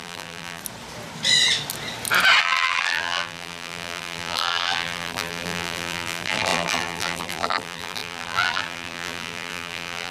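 Macaw squawking: a series of about six harsh calls. The longest and loudest lasts about a second, a couple of seconds in.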